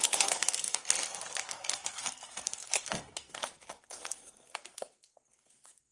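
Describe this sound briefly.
Foil-lined snack bag crinkling as it is pulled open and handled.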